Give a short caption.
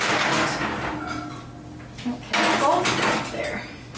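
Metal baking pans scraping onto wire oven racks and the racks sliding in, in three rattling bursts.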